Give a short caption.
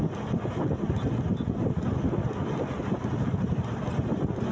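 Wind buffeting the microphone: a loud, steady, noisy rumble that flutters unevenly.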